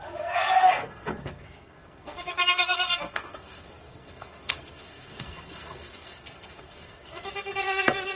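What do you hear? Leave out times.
Goats bleating.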